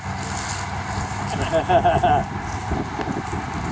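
Wind rumbling and buffeting on the microphone in an open field, with faint voices talking in the background partway through.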